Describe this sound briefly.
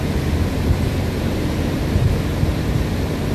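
Steady rushing air noise of a large industrial pedestal fan running, with a few faint low knocks scattered through.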